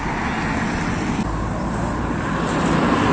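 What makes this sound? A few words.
vehicle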